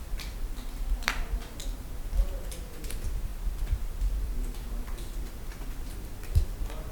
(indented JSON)
{
  "title": "Ku Dziurze valley, Dziura Cave, water drops",
  "date": "2011-09-05 18:02:00",
  "latitude": "49.27",
  "longitude": "19.94",
  "altitude": "1040",
  "timezone": "Europe/Warsaw"
}